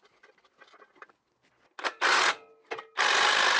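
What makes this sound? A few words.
power tool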